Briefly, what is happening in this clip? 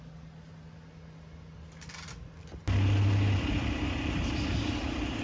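Vehicle engine idling: a low steady hum.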